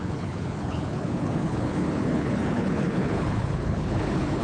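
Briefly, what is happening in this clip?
Road traffic from combustion-engine cars, taxis and a bus passing through a city junction: a continuous mix of engine and tyre noise.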